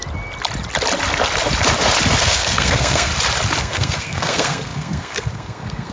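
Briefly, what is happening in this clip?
Hooked spring salmon thrashing at the water's surface: a few small splashes.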